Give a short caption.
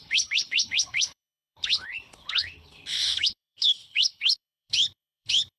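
Common tailorbird calling.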